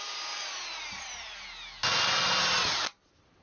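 Handheld rotary tool with a cut-off disc grinding through a tab of a hardened-steel Stanley knife blade, then switched off, its whine falling in pitch as it spins down. About two seconds in comes a second burst of power-tool noise lasting about a second, which cuts off suddenly, followed by a couple of clicks.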